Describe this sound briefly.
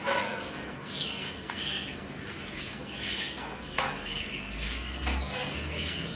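Part-cooked rice being pushed out of a steel colander into a pot with a slotted spoon, with a few sharp knocks of the spoon against the metal. Birds chirp over it again and again.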